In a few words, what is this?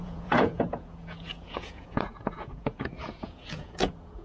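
plastic cover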